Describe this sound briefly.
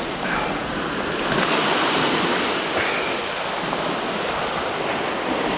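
Surf breaking and washing over a rocky shore ledge, a steady rush of water, with wind buffeting the microphone.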